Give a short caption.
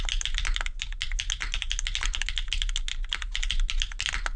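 Fast, continuous typing on a Neo70 mechanical keyboard fitted with stock BSUN Sarokeys Strawberry Wine V2 linear switches, GMK keycaps and a gasket-mounted aluminium plate with no foam. The key clacks come in a dense run.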